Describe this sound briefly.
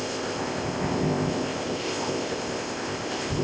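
Ocean surf washing steadily, with wind noise.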